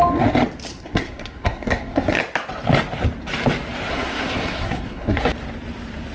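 Cardboard delivery box being torn open by hand: a run of sharp irregular scrapes, pops and creaks of tape and flaps, with a longer rustle about three and a half seconds in as the contents in a fabric dust bag are pulled out.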